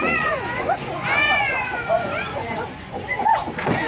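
Children's high-pitched voices calling and squealing, the pitch sliding up and down, with a sharp knock near the end.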